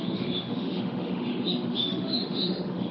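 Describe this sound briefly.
Small birds chirping, many short high calls coming thick and fast throughout, over a steady low background hum.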